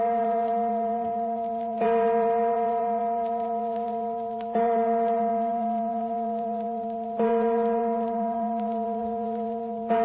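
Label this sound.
church bell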